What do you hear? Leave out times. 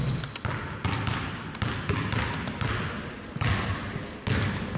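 A basketball being dribbled on a hardwood gym floor: a run of separate, sharp bounces at an uneven pace.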